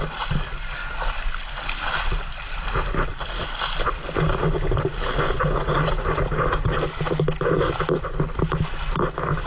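Water splashing and sloshing around legs wading through shallow sea, in irregular strokes, with a steady low rumble underneath.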